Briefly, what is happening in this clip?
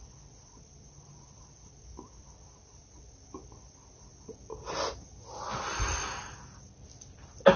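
A man coughing hard after inhaling dab vapour from a Puffco Proxy electric dab rig.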